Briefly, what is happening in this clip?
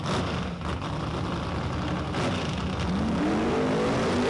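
Drag-racing Camaro's engine revving up on the starting line.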